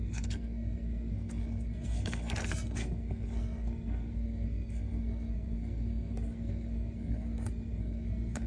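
Hard plastic toy figures handled by fingers: light clicks and rubbing of plastic as heads are fitted onto the figures, with a short run of scraping about two to three seconds in. A steady low hum runs underneath.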